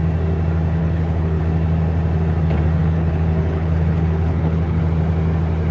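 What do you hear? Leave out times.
Diesel engine of a small crawler bulldozer running steadily.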